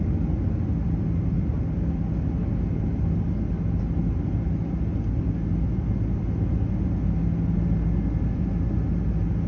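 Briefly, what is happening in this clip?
Boeing 767-300's twin turbofan engines at takeoff thrust, heard from inside the cabin over the wing: a loud, steady, low rumble through the takeoff roll and liftoff.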